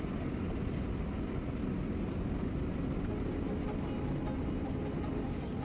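Steady engine and road noise of a Suzuki Every DA64V van driving, heard from inside the cabin, with a short hiss about five and a half seconds in.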